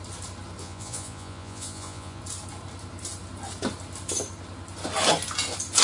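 Hustler stick lever bar and its steel chain under load as the bar is pressed down on a twisted frame rail, giving faint metal clicks and creaks. The chain rattles and clinks near the end as the bar is released and lifted. A steady low hum runs underneath and stops just before the end.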